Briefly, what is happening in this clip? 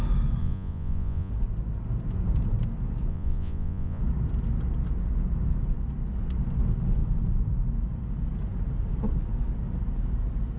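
Car driving on a snowy road: a steady low rumble of engine and tyres.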